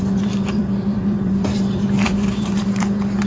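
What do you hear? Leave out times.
Thin paper napkin rustling and crinkling as fingers peel its plies apart.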